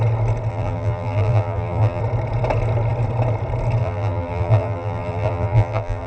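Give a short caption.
Steady wind rush and low rumble on a handlebar-mounted GoPro's microphone as a bicycle rolls along pavement, with a few faint clicks from bumps.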